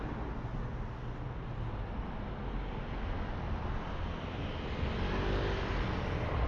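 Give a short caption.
City road traffic.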